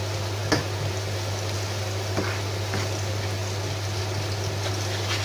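Chopped onion, garlic and parsley frying in a non-stick pan and stirred with a wooden spoon: a steady soft sizzle over a low constant hum. There is a sharp knock of the spoon on the pan about half a second in, and a few lighter taps and scrapes later on.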